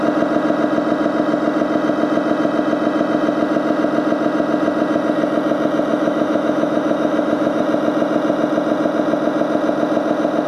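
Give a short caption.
Diesel truck engine sound from the RC Scania fire truck model's sound module, idling steadily with a fast, even chug and little bass.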